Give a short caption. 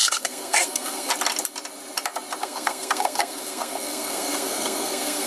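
Irregular clicks and knocks of a hand tool working on metal as a 10 mm bolt on top of a Toyota D-4D diesel's alternator is undone, over a steady background hum.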